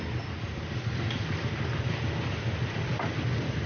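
Steady low background rumble, with a word spoken at the start and a single short click a little over two and a half seconds in.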